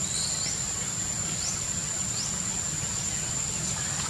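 Insects droning steadily on one high tone, with a few short rising chirps over a low steady rumble.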